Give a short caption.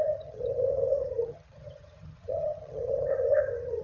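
A white domestic barbary dove (puter) cooing.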